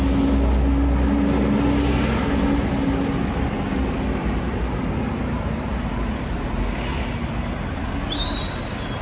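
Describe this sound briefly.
City street traffic.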